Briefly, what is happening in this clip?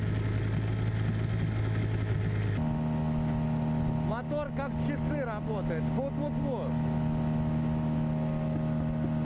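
A 15-horsepower outboard motor catches just after being started on choke and runs unevenly at low revs, its pitch wandering up and down.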